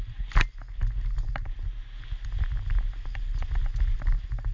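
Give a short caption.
Wind buffeting the microphone of a helmet-mounted camera on a mountain bike descending a rough dirt trail, with tyre noise and the rattles and knocks of the bike over bumps.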